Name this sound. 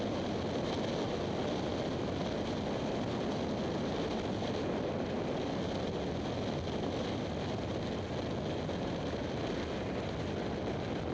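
motorcycle wind noise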